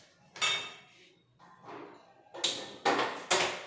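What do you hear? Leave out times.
Steel pots and utensils clattering on a gas stove and counter.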